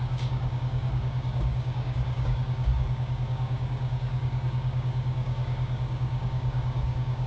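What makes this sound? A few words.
hum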